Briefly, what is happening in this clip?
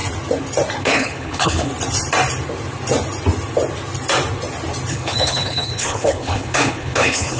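A wooden spatula stirring and scraping chopped tomatoes and spices in a nonstick pan.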